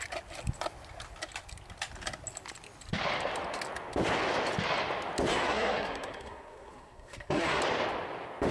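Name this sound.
gunshot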